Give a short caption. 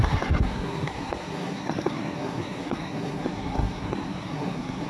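Hurricane wind and heavy rain rushing steadily.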